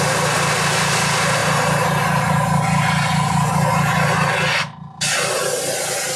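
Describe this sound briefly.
Airbrush spraying paint.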